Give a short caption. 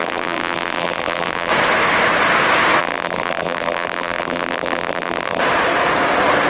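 City traffic with a tram running past on its tracks.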